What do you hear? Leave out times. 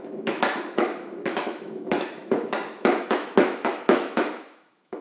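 Hockey stick blade and ball clacking on plastic dryland flooring tiles during stickhandling.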